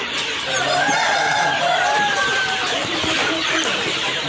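A flock of young Khmer village chickens clucking in their pen, with a rooster crowing one long, drawn-out call starting about a second in.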